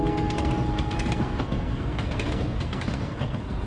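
Passenger train running along the track, heard from inside a carriage: a steady rumble with scattered clicks from the wheels that slowly gets quieter. The last held notes of a guitar intro tune fade out about one and a half seconds in.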